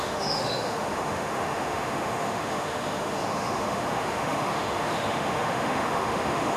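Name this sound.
ambience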